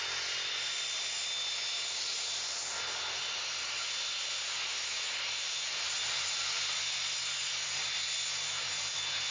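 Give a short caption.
Hawker 800XP business jet's twin Honeywell TFE731 turbofans whining steadily at low taxi thrust as it rolls past, with a high, even whistle over a rushing hiss.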